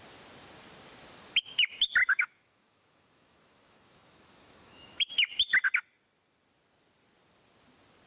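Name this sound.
songbird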